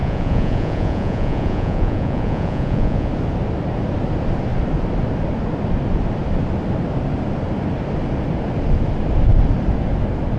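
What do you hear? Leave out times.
Urriðafoss waterfall and rapids: a steady, loud rush of heavy falling and churning water.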